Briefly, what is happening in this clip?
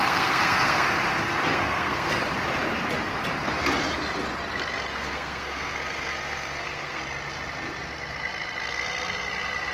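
John Deere diesel tractor engines running steadily, among them a front-loader tractor working a pile of chopped maize.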